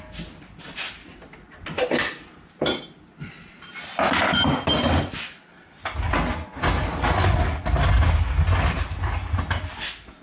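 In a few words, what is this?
wheel removal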